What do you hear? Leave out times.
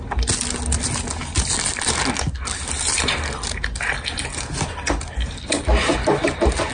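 Fruit roll-up being peeled and torn from its plastic backing.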